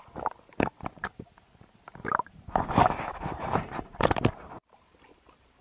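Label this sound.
water splashing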